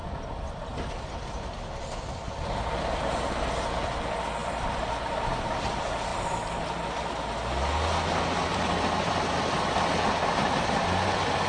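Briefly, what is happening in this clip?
Kubota crawler combine harvester running while harvesting rice: a steady diesel engine drone with the whir of its working machinery.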